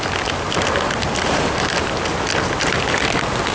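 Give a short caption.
Kitchen scissors snipping along the edge of a plastic zip-top bag, with the plastic crinkling: a run of small, irregular snips and crackles.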